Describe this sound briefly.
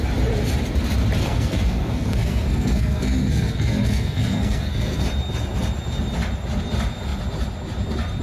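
Freight train boxcars rolling past, their wheels clacking over rail joints over a low rumble.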